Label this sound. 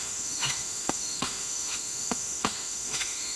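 chopping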